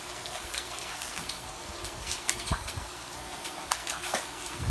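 Shallow water in a plastic kiddie pool splashing and dripping in small, irregular bursts as two puppies wade and play in it, with a dull bump near the end.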